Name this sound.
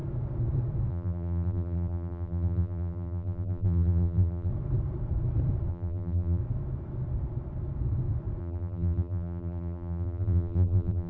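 rumble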